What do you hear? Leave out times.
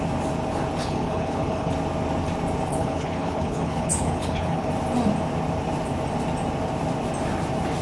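Forks clinking and scraping on plates during a meal, a few short sharp clinks scattered through, over a steady mechanical hum.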